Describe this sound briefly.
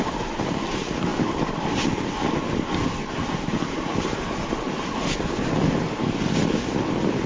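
Mountain bike rolling down a packed-snow track: a steady rush of the tyres over the snow, with many small clicks and rattles from the bike.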